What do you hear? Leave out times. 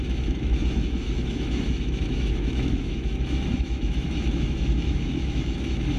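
Mercruiser 496 HO big-block V8 of a Warlock 25 SXT catamaran running steadily at speed.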